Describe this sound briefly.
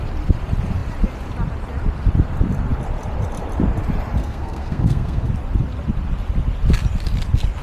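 Footsteps on a stone-paved promenade with irregular knocks, under an uneven low rumble of wind on the microphone, with faint voices in the background.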